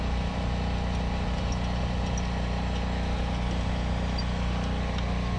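A motor engine running steadily: a constant low drone with a stable pitch and no change in speed.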